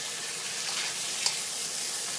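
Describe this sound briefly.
Raw rice, pork ribs and curry paste sizzling in hot oil in a wok while a spatula stirs them, with a few sharp clicks as the spatula strikes the pan.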